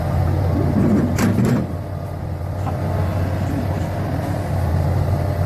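Yanmar ViO35-6A mini excavator's diesel engine running steadily as the hydraulic arm and bucket move. Two sharp knocks come about a second in.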